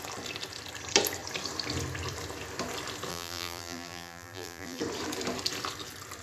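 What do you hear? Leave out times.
Wooden spoon stirring a thick potato-and-aubergine curry in a nonstick pot: soft scrapes and knocks against the pot.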